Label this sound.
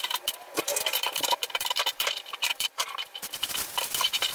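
wooden pieces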